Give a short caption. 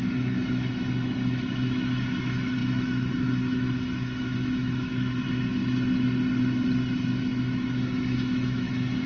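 Claas Dominator combine harvester, converted for pumpkin threshing, running steadily as it works through the field: a loud, even engine and threshing drone with a strong low hum.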